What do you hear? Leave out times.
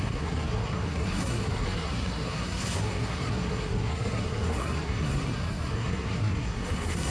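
Electric multiple-unit passenger train running over a steel railway bridge, a steady low rumble with a few brief sharp clicks scattered through it.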